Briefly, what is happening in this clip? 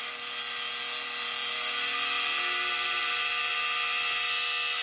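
Vevor 7x12 mini lathe running under load as a twist drill in the tailstock chuck bores into the spinning workpiece: a steady motor and gear whine with a hissing cutting noise.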